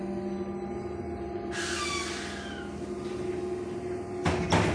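Trolleybus interior with a steady electrical hum of several held tones. About two seconds in, a hiss of air with falling whistles. Near the end, two short loud bursts of hiss and knock as the pneumatic doors work.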